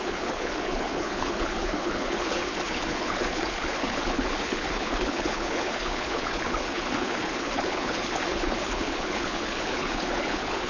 Soundscapes > Nature
Babbling Brook in Fern Canyon Redwoods
A babbling brook stream recorded in Fern Canoyn of the Redwoods on my Tascam D-05
Brook, Stream, Ambient, Natural, Water, Chill, ASMR, Foley, Redwoods, Rushing, Environment, Soothing, Current, Canoyn, Creek, Nature, Ambience